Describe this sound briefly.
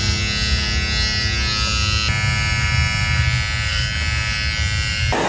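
Electric hair clippers buzzing steadily as they cut hair close to the head.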